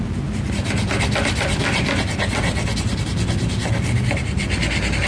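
Green wax crayon rubbed back and forth on paper while colouring in grass, making faint quick scratchy strokes that are a little louder in the first half.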